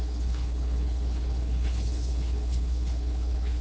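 A steady low electrical hum, with a few faint ticks over it.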